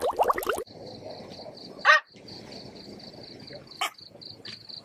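A fast rattle, about ten beats a second, cuts off under a second in. Then comes a steady, pulsing chirr of crickets, with a single sharp bark from a small dog, a Shih Tzu, about two seconds in and a fainter yip about four seconds in.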